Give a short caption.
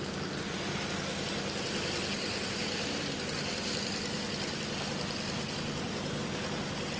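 Douglas DC-3's twin Pratt & Whitney radial engines running steadily while the aircraft taxis, an even, unbroken drone.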